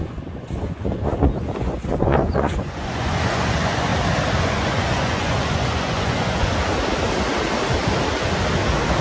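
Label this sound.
waterfall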